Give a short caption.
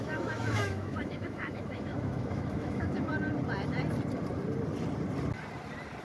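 Riding in an open-sided rickshaw in traffic.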